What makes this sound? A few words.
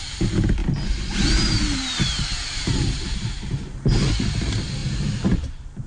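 cordless drill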